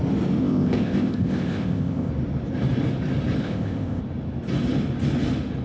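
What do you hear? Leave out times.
Train running along the track.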